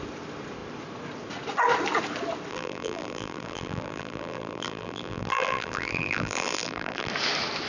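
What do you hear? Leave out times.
Pool water splashing and sloshing as a child and a swimming dog paddle through it.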